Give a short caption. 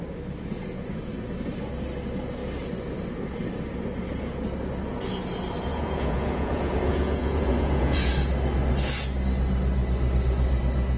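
GO Transit bilevel passenger coaches rolling past over a level crossing, a steady wheel rumble broken by short bursts of high-pitched wheel squeal.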